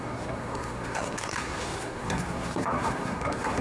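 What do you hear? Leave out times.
Plastic push clips being pried out of an under-car splash cover: scattered clicks, snaps and scrapes of plastic.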